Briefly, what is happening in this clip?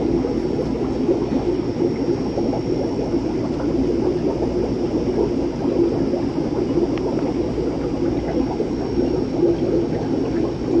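Steady running-water noise from aquarium tanks' filtration, with no changes or distinct events.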